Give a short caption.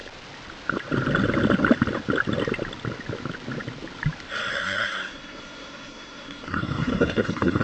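Scuba diver breathing through a regulator underwater.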